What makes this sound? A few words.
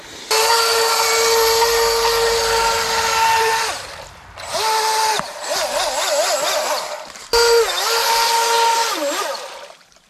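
RC boat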